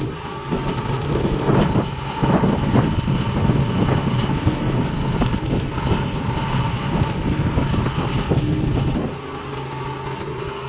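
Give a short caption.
Stick-welding arc crackling and sizzling as steel pipe is welded with a small inverter arc welder.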